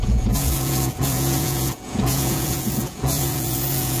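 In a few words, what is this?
plasma cutter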